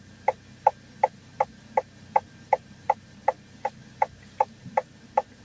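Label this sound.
turn signal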